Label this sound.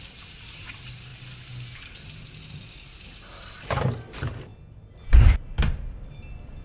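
faucet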